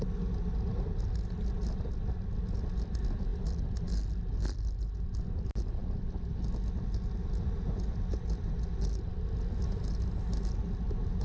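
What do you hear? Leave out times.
Wind buffeting the microphone of a GoPro riding along on a racing bicycle at speed: a loud, steady low rumble. Short ticks and clicks are scattered through it.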